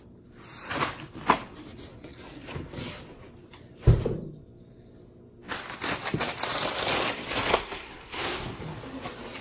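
Crumpled newspaper and plastic bubble-wrap packing being handled and scrunched, crinkling and rustling, with one low thump about four seconds in. The crinkling gets dense and continuous for the last few seconds.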